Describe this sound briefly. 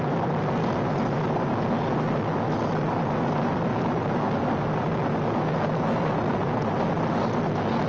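Steady cabin noise of a Boeing 777 airliner in cruise: an even rush of airflow and engine drone with a faint low hum underneath.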